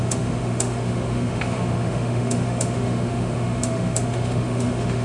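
Scattered sharp clicks of a computer mouse and keyboard, about eight over the few seconds, as sketch lines are selected and deleted in CAD software. Under them runs a steady low hum.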